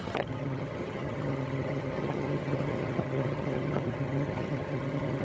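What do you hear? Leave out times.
Old newsreel optical soundtrack.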